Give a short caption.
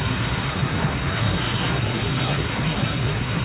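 Dense motorbike and scooter traffic passing close by: a steady rumble of many small engines.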